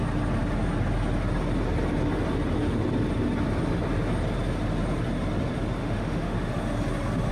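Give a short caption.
Tractor engine running steadily under load with the working potato harvester alongside, heard from inside the tractor cab as a steady mechanical drone.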